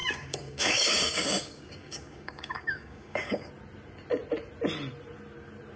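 A cat's short high mew, then about a second in a loud breathy rush of noise, followed by a few brief, quieter vocal sounds.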